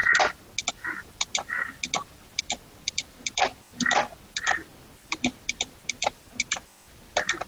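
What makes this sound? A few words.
computer mouse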